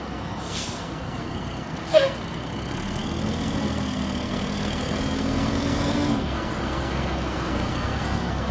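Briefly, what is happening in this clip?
Mack LE garbage truck's diesel engine running as it creeps forward.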